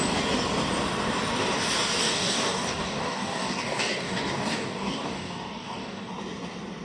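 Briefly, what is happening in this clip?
A Union Pacific local freight, a diesel locomotive with two empty covered hopper cars, approaches, passes close by and fades away.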